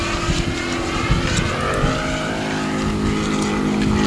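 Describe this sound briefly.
Radio-controlled aerobatic model airplane flying overhead.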